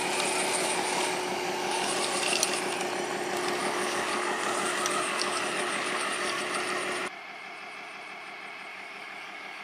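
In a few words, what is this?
RC truck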